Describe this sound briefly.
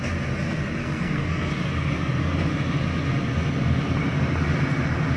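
Steady low rumble of a cruise ship's engines and machinery while under way, heard inside a cabin.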